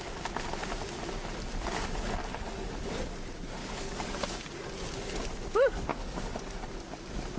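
Hurricane winds and rain beating on the microphone: a steady rushing noise with gusty crackles. A single short pitched cry cuts through about five and a half seconds in.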